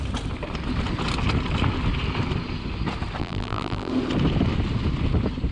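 Mountain bike riding down a dirt trail, with wind buffeting the microphone as a steady low rumble. Scattered clicks and rattles come from the tyres and bike over the ground.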